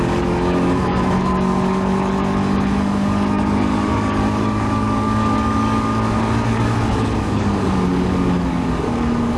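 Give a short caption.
Caterham Seven race car's 1.6-litre Ford Sigma four-cylinder engine at racing revs, heard onboard with wind rush.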